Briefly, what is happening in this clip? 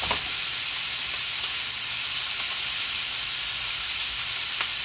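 Two thick chuck steaks sizzling steadily on a hot griddle set on a kettle grill.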